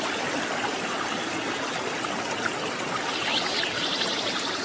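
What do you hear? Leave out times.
River water flowing over rocks: a steady, even rush of running water.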